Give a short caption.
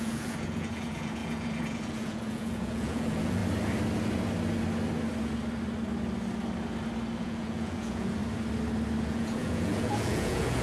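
Scania N94UB single-deck bus heard from inside the saloon while under way.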